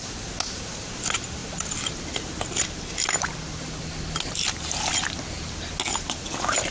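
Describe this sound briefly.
Geological hammer (rock pick) striking limestone again and again as it chips under a fossil crinoid.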